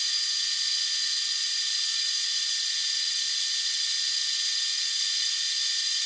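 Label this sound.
hiss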